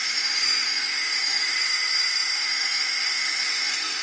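Manual lathe running with a steady high whine during a boring cut with a small boring bar. Near the end the whine drops in pitch and fades as the lathe slows.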